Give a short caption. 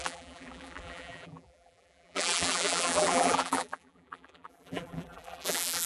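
A car tyre crushing dry food packets and a drink can in turn: a box of long-grain rice and a bag of dry pasta crackling and crunching as they burst.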